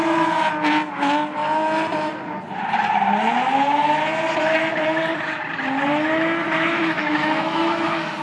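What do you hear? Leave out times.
Nissan 350Z's 3.5-litre V6 engine revving hard through a drift run, its pitch climbing and falling again and again with a couple of brief drops as the driver lifts. Tyres squeal and skid as the car slides sideways.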